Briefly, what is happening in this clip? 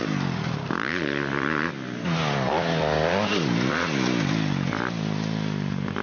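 Motocross bike engines revving hard and backing off again and again, the pitch rising and falling with each burst of throttle as the riders accelerate and shift.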